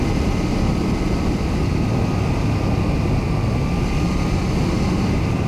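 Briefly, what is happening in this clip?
KTM 790 Duke's 799 cc parallel-twin engine pulling steadily in fourth gear at road speed, its pitch rising and falling gently with the throttle, over a steady rush of wind and road noise.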